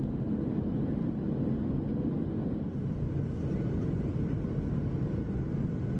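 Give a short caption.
Jet airliner cabin noise heard from a window seat over the engine: a loud, steady low rumble of the jet engines and airflow during the descent to landing.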